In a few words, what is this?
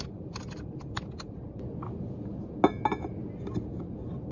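office ambience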